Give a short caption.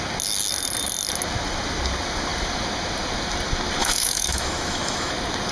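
Fishing reel clicking and buzzing as a hooked steelhead is played on light line.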